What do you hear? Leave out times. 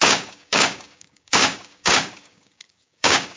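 Gunfire.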